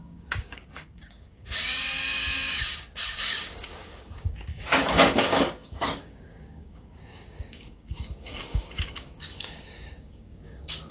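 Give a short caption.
Cordless electric screwdriver with a socket adapter running in about eight short bursts, its motor whining, as it backs out the clutch spring bolts a little at a time. Clicks and knocks of the tool on the bolts fall between the bursts.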